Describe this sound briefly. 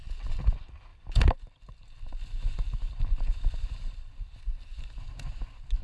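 Mountain bike riding over dry leaves and rough forest ground.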